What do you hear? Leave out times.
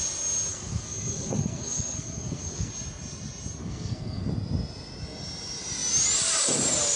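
Electric ducted fan of an FMS F-16 RC jet (70 mm, 12-blade fan) whining steadily in flight.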